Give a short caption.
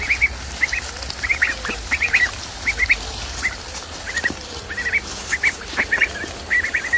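Young Indian Runner ducks calling as they forage.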